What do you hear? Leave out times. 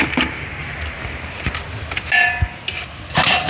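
Plastic clicks and knocks from a toy car being handled on a tiled floor, scattered irregularly.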